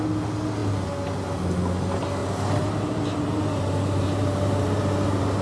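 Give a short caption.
Komatsu PC290LC crawler excavator's diesel engine and hydraulics running under load while digging. The engine note shifts up and down in pitch a few times, and the steel bucket gives scraping knocks in the dirt and rubble at intervals.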